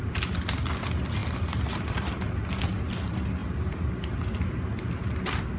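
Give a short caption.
Clear plastic zip-lock sample bags crinkling and rustling as filament samples are handled.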